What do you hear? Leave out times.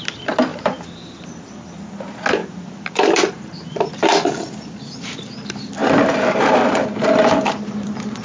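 Unger Grabber Plus reacher's plastic claw clicking and clacking as its trigger is squeezed and released, with irregular knocks and scrapes of small plastic toy bins being gripped on concrete and handled around a plastic waste basket.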